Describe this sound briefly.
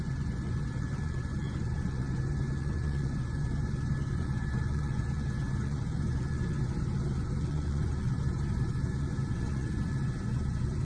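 An Airbus AS350 Ecureuil helicopter in cruise flight, heard from inside the cockpit: the steady drone of the main rotor and single turbine engine. Thin, steady whining tones sit above the drone.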